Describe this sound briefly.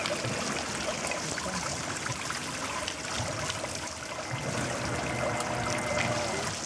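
Water trickling and running steadily.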